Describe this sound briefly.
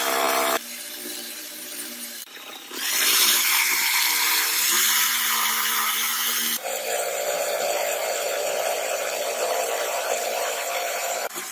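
Electric jigsaw cutting through a particleboard panel.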